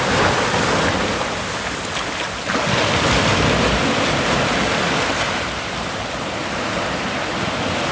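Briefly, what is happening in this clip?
Small ocean waves breaking and washing in over volcanic rocks on the shoreline.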